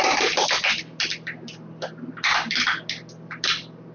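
Aluminium drink can being crushed by hand, crackling and crinkling in quick bursts through the first second and again from about two and a half seconds in, stopping just before the end.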